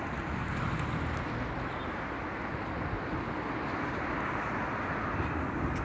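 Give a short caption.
Road traffic.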